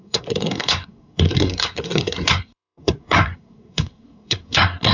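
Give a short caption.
Small metal magnetic balls clicking and clacking as they snap together and are pulled apart, in quick irregular sharp clicks. In places, slabs of balls shifting against each other give a softer rattling scrape.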